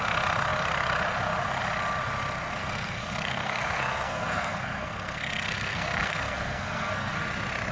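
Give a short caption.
MD 902 Explorer helicopter running on the ground with its main rotor turning: a steady rush of rotor and turbine noise with a thin, high turbine whine and slow swells in loudness.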